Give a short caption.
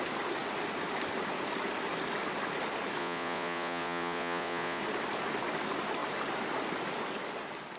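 Small mountain stream cascading down rocks: steady rushing water.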